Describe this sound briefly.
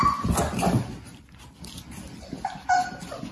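Labrador Retriever puppies giving short, high-pitched whimpers and yips as they play.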